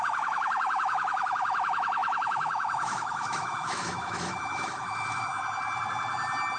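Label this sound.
siren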